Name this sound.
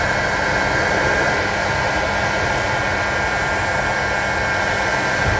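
heat gun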